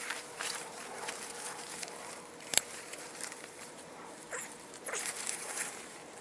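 Leaves and stems rustling and crackling as someone moves through dense broad-leaved plants, with one sharp click about two and a half seconds in.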